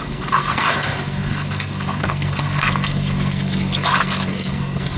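Near-quiet: a few faint, scattered clicks and taps over a faint steady low hum.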